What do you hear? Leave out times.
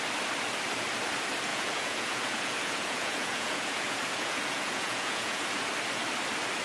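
Small waterfall cascading over mossy rocks into a shallow pool: a steady, unchanging rush of falling and splashing water.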